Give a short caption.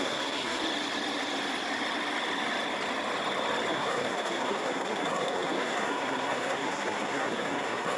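Park Industries Fastback edge polisher running: a loud, steady machine noise from its gear motors and spinning brush and polishing heads, with a constant high whine over it.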